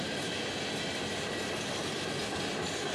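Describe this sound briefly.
Empty coal cars of a freight train rolling past at close range: a loud, steady rumble of steel wheels on the rail, with a faint steady high-pitched ring above it.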